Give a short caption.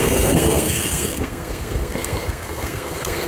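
A bicycle being ridden on a paved path: a steady rattle and rumble from the bike and its tyres, full of small clicks.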